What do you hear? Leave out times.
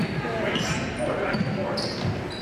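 Basketball game sounds echoing in a gymnasium: a basketball bouncing on the hardwood floor, short high sneaker squeaks, and indistinct calls from players and onlookers.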